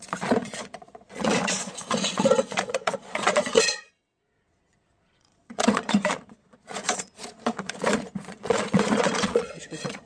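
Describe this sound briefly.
Scrap metal clattering and clinking in a plastic tub as hands rummage through pipes, tins and tool parts.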